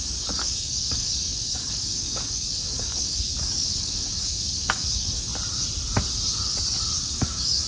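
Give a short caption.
Steady high-pitched chorus of insects, with footsteps clicking lightly throughout.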